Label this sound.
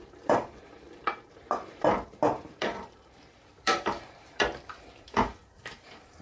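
cooking pot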